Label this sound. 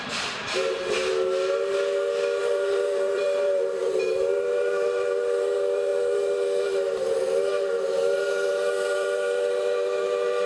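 steam whistle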